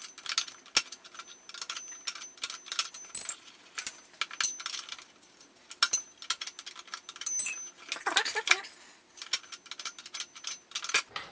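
Plastic timing belt cover of a Toyota 2JZ-GTE engine being worked out past the power steering pulley: a run of irregular small clicks, knocks and rattles, with a longer scrape about two thirds of the way in, as the cover shifts against the pulley and the engine.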